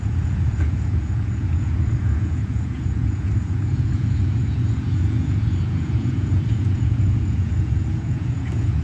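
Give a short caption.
Low, steady rumble of boat and truck engines running at a boat ramp as a pontoon boat is driven onto its trailer.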